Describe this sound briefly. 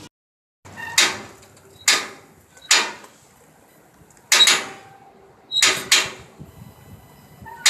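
Caboose hand brake wheel being turned, its ratchet and pawl giving sharp metallic clanks with a short ring, about nine of them at uneven intervals, as the brake is wound on. A short burst of handling noise comes first.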